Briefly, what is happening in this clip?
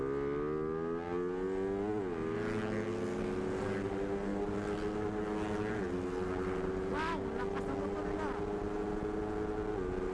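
Motorcycle engine accelerating hard through the gears: its pitch climbs.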